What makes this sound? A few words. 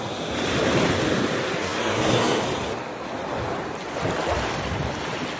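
sea waves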